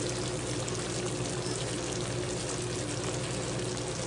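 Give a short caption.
Pork chops simmering in adobo sauce in a frying pan: steady bubbling with fine, light sizzling crackles, over a steady low hum.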